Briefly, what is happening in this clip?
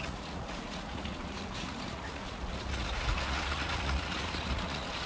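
Wind buffeting the microphone of a bike-mounted camera on the move, over the steady rolling of bicycle tyres on a dirt and gravel path.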